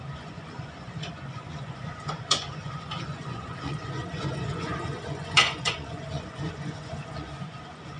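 Mutton curry simmering in a steel wok over a gas burner, with a steady low hum underneath. A metal utensil clinks against the wok three times, once a few seconds in and twice close together past the middle.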